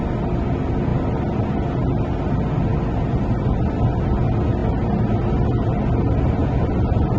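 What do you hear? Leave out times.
Steady rumble of an MTR M-Train running through a tunnel, heard from inside the car, growing slowly louder.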